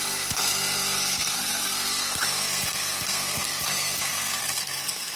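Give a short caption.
VEX robot flywheel driven by two electric motors.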